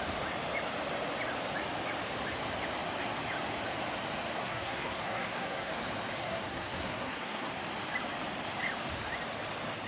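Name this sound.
floodwater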